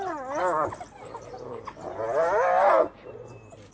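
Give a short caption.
Cornered spotted hyena crying out in distress.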